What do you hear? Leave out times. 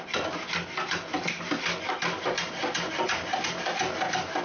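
Small hand plane shaving softwood in quick, repeated strokes.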